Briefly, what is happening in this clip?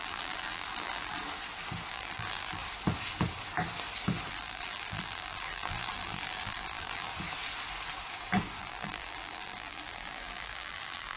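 Chopped onion sizzling steadily in hot olive oil in a frying pan as it sautés and softens. A wooden spoon stirs it, knocking and scraping against the pan now and then.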